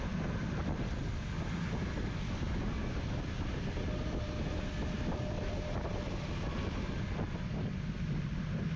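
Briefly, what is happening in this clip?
Steady wind rush over a GoPro microphone on a BMW S1000XR motorcycle under way, with the bike's inline-four engine running underneath.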